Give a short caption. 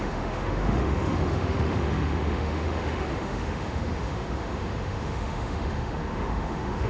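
Steady city road traffic.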